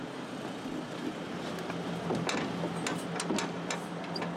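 A locked metal-framed glass door rattling and knocking in its frame as its brass pull handle is tugged: a quick run of sharp clacks past the middle. The door stays shut because the office is closed.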